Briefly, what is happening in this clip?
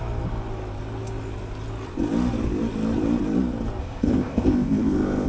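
Rieju MR 300 Pro's single-cylinder two-stroke dirt-bike engine under way on trail, revving up and down as the throttle is worked in bursts.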